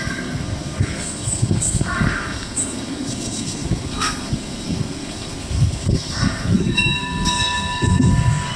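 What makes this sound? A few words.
bell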